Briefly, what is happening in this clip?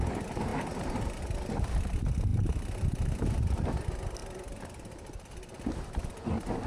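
Specialized Levo SL electric mountain bike riding over wet roots and dirt: tyres rumbling, with knocks and rattles from the bike as it hits the roots.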